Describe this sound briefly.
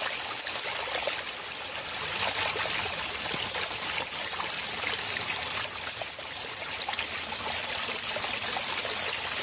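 Shallow stream rushing steadily over rocks, with small birds chirping on and off above it in quick, high runs of notes.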